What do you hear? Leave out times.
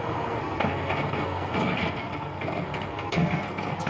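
XCMG XE370CA crawler excavator at work: its diesel engine runs steadily under load, with repeated clanks and knocks as the bucket digs into the sand and soil pile.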